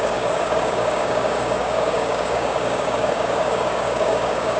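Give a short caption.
Steady room background noise: an even hiss with a low hum, unchanging, with no distinct events.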